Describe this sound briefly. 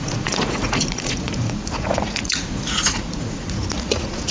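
A person chewing and biting a homemade shawarma wrap close to the microphone: irregular wet mouth clicks and soft crunches.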